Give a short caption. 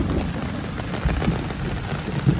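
Sudden heavy rain pouring down, a dense patter with a deep rumble underneath.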